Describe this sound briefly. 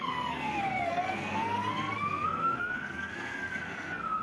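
Fire engine's engine running as the truck pulls out.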